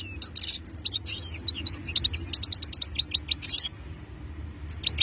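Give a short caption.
European goldfinch singing: long runs of rapid, liquid twittering broken by a few brief pauses, over a low steady rumble.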